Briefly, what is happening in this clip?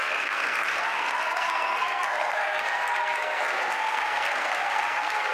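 Sustained audience applause for a choir's curtain call, a dense, steady clapping.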